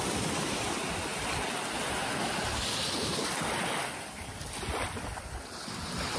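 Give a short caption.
Small waves washing up onto a sandy beach and drawing back.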